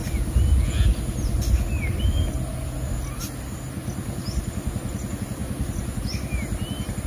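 Short whistled bird chirps, several at a time, scattered over a steady low rumble.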